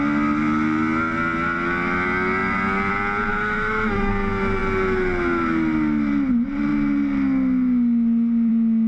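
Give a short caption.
Sport motorcycle engine heard from a camera on the bike itself, its pitch climbing and falling through the bends and jumping abruptly at several gear changes.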